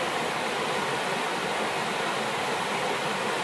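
Small waterfall cascading over rocks into a pool: a steady rush of falling water.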